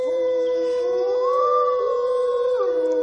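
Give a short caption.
Wolves howling together: one long, steady howl is held throughout.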